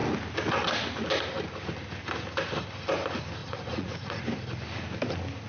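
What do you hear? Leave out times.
Irregular light clicks, taps and rubbing from hands and a hex key at a snowmobile chain case as the rubber oil-level check plug is pushed back in after the oil topped up to its level.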